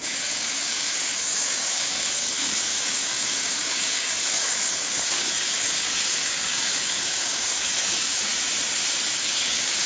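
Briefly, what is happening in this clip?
Laser cutting head's assist-gas jet hissing steadily as it cuts sheet metal.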